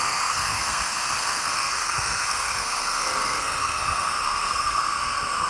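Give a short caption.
Air brakes on a freight train of Taki 1000 tank cars releasing: a steady hiss of escaping air that slowly gets quieter.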